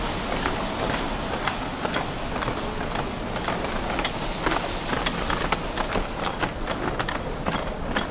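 Footsteps on a snowy city sidewalk: a run of sharp, irregular clicks over a steady background of city noise.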